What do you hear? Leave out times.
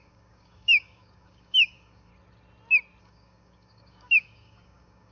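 Osprey calling.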